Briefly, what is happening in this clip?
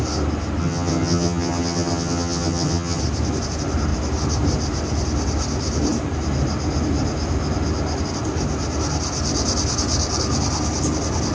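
Pencil shading on paper: faint, fast, scratchy back-and-forth strokes, with a few brief pauses.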